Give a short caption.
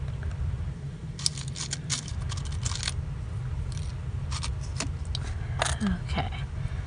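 Small craft pieces being handled on a work surface.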